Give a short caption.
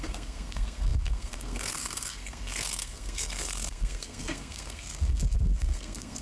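A cat chewing on a dried fish, with irregular crunching bites. A few low thumps come in between.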